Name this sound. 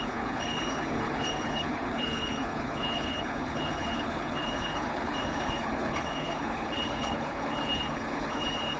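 reversing alarm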